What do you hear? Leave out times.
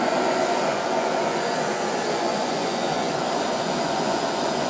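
ILIFE V50 robot vacuum cleaner running steadily as it vacuums a carpet, a constant whirring hum of its suction motor and brushes.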